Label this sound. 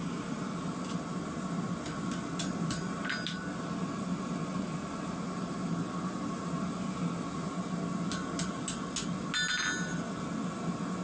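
hammer on anvil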